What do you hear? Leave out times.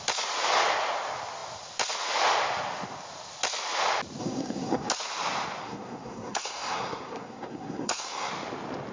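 Smith & Wesson M&P9c compact 9mm pistol firing slow, aimed single shots.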